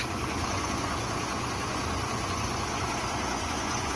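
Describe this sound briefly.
Diesel truck engine idling steadily, a low even hum.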